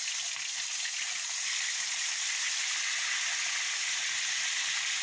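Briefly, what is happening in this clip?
Whole tilapia frying in hot oil in a wok.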